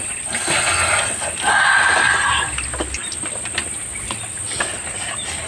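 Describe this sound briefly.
Close-up eating sounds: chewing and small wet smacking clicks.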